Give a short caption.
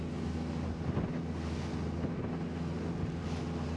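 Bass boat's outboard engine running steadily at speed through rough water, with wind buffeting the microphone and water rushing past.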